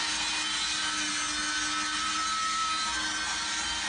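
Toy train running around its track: a steady whir of its motor and wheels.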